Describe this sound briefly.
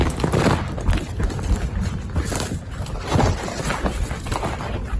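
Footsteps through dry forest undergrowth, with twigs and brush crackling and snapping underfoot at an uneven pace.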